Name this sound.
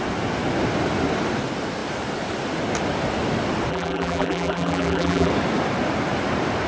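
ocean waves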